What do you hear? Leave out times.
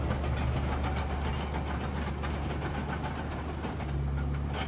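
Shantui SD16TL crawler bulldozer's diesel engine running steadily, with scattered metallic clanks and knocks from the machine.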